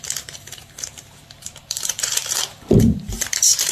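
Foil wrapper of a Pokémon trading-card booster pack being torn open and crinkled, starting about two seconds in, with a short dull thump near three seconds.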